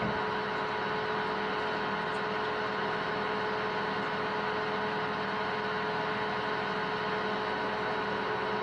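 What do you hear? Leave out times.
Metal lathe running steadily with a constant hum while a cobalt drill bit, fed from the tailstock, bores into the workpiece.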